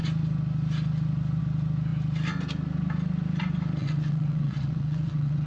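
The PT Cruiser's Chrysler 2.4-litre four-cylinder idling steadily with a fine pulsing, its muffler cut off, with several short metallic knocks and scrapes as a loose muffler is handled against the exhaust pipe.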